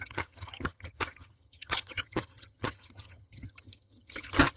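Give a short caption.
Close-miked chewing of raw sea cucumber with its roe and innards: many quick, wet clicking mouth sounds.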